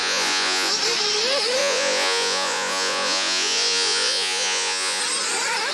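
Several small nitro glow engines of radio-controlled off-road buggies racing together, their high-pitched whines overlapping and rising and falling constantly as the cars accelerate and ease off around the track.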